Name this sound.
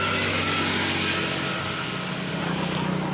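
vehicle engine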